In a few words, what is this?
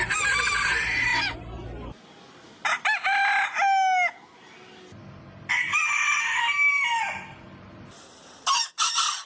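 rooster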